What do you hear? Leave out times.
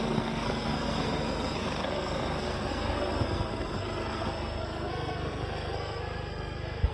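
Helicopter flying low overhead: its rotor chops steadily and its tone shifts slowly as it moves across the sky.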